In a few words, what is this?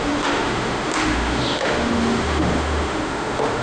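slime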